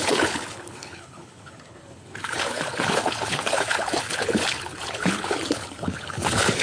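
A hooked smallmouth bass thrashing and splashing at the water's surface. A splash at the start, a lull of about two seconds, then near-continuous splashing that gets louder near the end.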